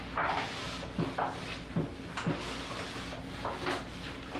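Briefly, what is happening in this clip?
Handheld whiteboard eraser wiping a whiteboard: a series of short, irregular rubbing swipes with light knocks against the board.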